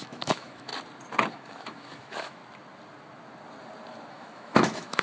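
A few scattered light knocks, then a car door, that of a Kia Forte Koup, shut with a heavy thud about four and a half seconds in, followed by a lighter knock.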